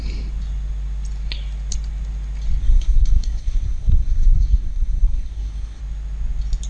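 Computer keyboard keystrokes and mouse clicks as a password is typed in, scattered and irregular, over a steady low hum. A few dull low thumps come about halfway through.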